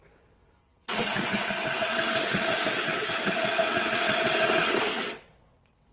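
Small electric winch motor running for about four seconds, winding its rope in onto the drum. It starts abruptly about a second in and cuts off suddenly.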